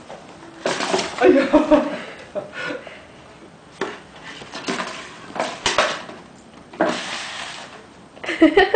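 Cardboard graham cracker box knocking, rustling and scraping on a hardwood floor as a kitten scrambles into it and pushes it along, in a string of short, uneven bursts with one longer scrape near the end.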